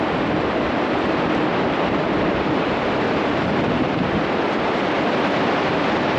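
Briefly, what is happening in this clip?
Loud, steady rushing of fast river water at the confluence of the Spiti and Sutlej rivers, mixed with wind on the microphone.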